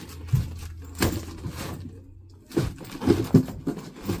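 Plastic packaging crinkling and rustling inside a cardboard box as cricket bats are handled and lifted out, with a few sharp knocks and bumps about a second in and again about three seconds in.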